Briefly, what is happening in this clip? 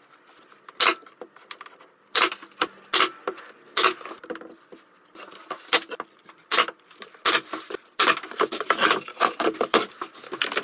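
Pine timber pieces and bar clamps knocked and clicked as a frame is fitted together on a bench.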